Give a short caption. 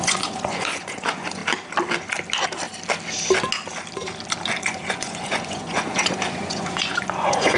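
Two people eating at the table: chewing and slurping of soup and rice, with chopsticks and spoons clicking against ceramic bowls.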